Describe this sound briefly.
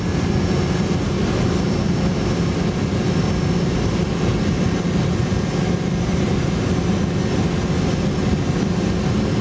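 Cabin noise of a Boeing 717 slowing on the runway after touchdown.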